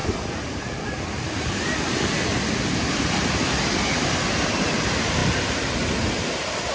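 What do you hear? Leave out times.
Ocean surf washing onto the beach, with wind buffeting the microphone.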